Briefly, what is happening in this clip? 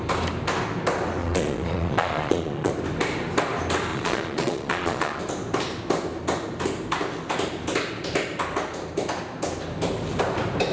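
Butchers chopping beef on a steel work table.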